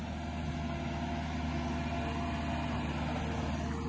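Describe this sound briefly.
JCB one-arm compact track loader's diesel engine running steadily while working its FAE mulcher head.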